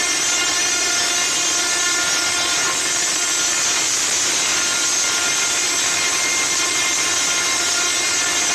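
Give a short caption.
Cruise ship's horn sounding one long unbroken blast over a steady rushing noise, a warning as the ship bears down on the quay out of control.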